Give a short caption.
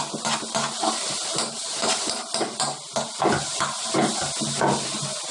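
Shaggy ink cap mushrooms sizzling as they fry in a wok, with their juices drained off.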